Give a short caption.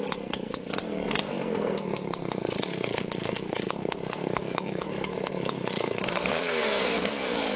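Stihl 041AV 61cc two-stroke chainsaw started with a pull of the cord and running at a lazy thumping idle, the distinctive idle of its long-stroke engine.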